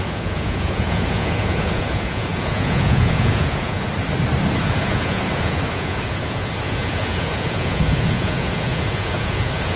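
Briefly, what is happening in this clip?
Torrential rain pouring steadily as a dense hiss.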